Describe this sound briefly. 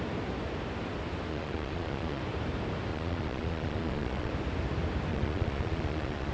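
Steady rush of water pouring over a low river weir.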